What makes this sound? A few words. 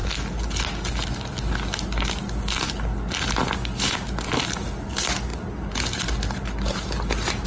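paper squishy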